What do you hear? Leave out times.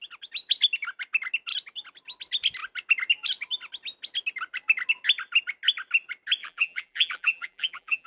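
Bulbul (the southern Thai 'nok dok taeng') singing.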